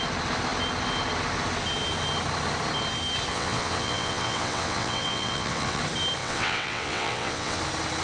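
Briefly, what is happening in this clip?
2006 Mack CH613 truck tractor's diesel engine running steadily.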